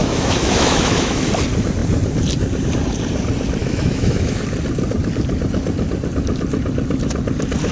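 Wind buffeting the microphone over waves washing across a sloping concrete seawall: a steady, rough rush with a few faint clicks.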